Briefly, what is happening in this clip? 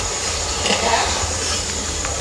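A few light clicks of a ladle knocking against an aluminium pan while froth is skimmed off simmering mango sugar syrup, over a steady low hum.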